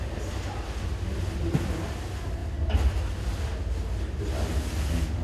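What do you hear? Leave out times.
Steady low rumble of room noise.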